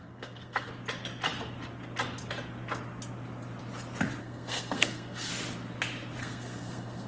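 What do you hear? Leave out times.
Irregular metallic clicks and clanks from a floor jack being pumped under a car's lower front control arm, raising it to compress the coil spring into its pocket. A steady low hum runs underneath.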